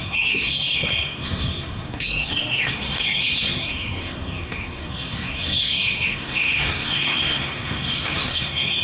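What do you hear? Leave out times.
Songbirds chirping and singing continuously in the woods.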